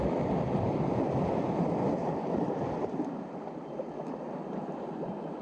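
Sea water washing and churning against shore rocks: a steady, dull rush that eases slightly about halfway through, muffled by the action camera's waterproof case.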